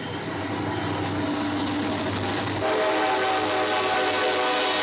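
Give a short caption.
CSX diesel freight locomotives approaching and passing close by, the engine rumble growing louder.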